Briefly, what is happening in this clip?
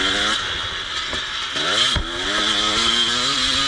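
KTM EXC 250 two-stroke dirt bike engine ridden hard, its pitch repeatedly rising under the throttle and falling back as the rider shifts and rolls off, over and over. Short knocks and clatter from the bike over the rough ground run through it.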